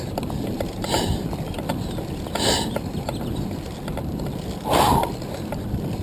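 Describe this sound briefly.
Handcycle rolling along pavement.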